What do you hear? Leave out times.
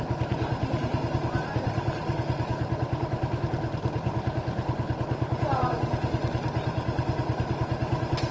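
An engine idling steadily with a rapid, even pulse, and a few sharp clicks over it.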